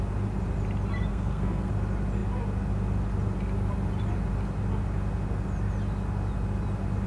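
A steady low engine drone, unchanging throughout, with faint scattered bird chirps above it.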